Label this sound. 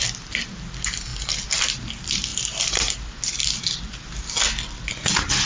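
plastic bag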